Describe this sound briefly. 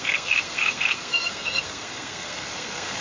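Steady wind rushing over the microphone and through the reeds at the water's edge.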